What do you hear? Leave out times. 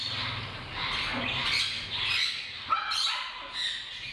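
Senegal parrots giving a long string of harsh squawks, one call after another.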